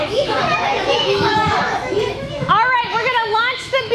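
Group of young children chattering and calling out over one another in a classroom, with a burst of high-pitched, rising-and-falling voices near the end.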